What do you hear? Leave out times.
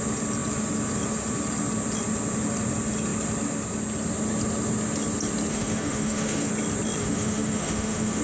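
13-inch South Bend metal lathe running with its four-jaw chuck spinning while a twist drill in the tailstock feeds a pilot hole into aluminium: a steady hum with a thin high whine over it.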